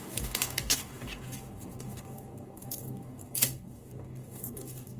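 Hands handling and peeling a strip of purple foam, with rustling and a few sharp clicks; the loudest click comes about three and a half seconds in.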